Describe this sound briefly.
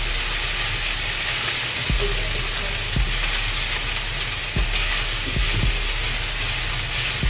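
Seasoned vegan meat sizzling in a frying pan as it is stirred.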